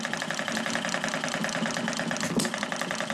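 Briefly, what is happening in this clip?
A homemade model hit-and-miss gasoline engine running.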